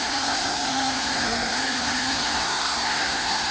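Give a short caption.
FPV racing quadcopter's brushless motors and propellers whining loudly, heard from the drone's own camera, the pitch rising and falling constantly with the throttle.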